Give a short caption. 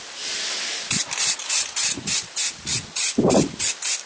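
Aerosol spray-paint can hissing.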